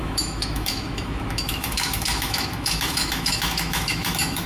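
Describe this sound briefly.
A metal spanner clicking and clinking on the fittings of a Mahindra 585 DI tractor's diesel fuel filter.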